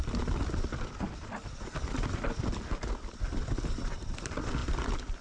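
Mountain bike descending a rough trail: tyres rumbling and the bike rattling and knocking over roots and rocks, a dense rumble with many sharp knocks that eases off near the end.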